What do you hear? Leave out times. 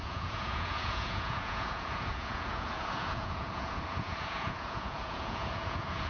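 A jet airliner's engines, loud with a high-pitched whine over a dense roar.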